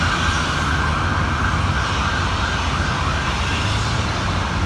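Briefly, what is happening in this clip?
Emergency vehicle siren.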